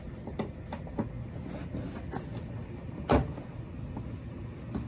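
Ratchet with a 10 mm socket tightening a bolt: scattered light clicks, with one sharper knock about three seconds in and a smaller one near the end.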